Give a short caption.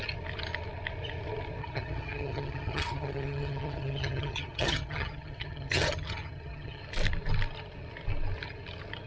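Bicycle riding over a bumpy dirt path.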